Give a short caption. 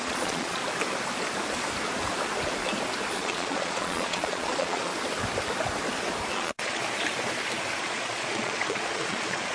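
Steady rushing of running water, like a stream, with a few small clicks on top.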